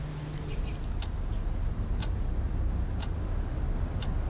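Mantel clock ticking evenly, about once a second, four ticks, over a low steady hum.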